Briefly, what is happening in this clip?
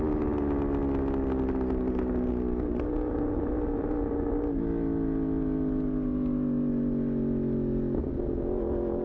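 Yamaha R1 sport bike's inline-four engine under way: the revs fall away, hold steady.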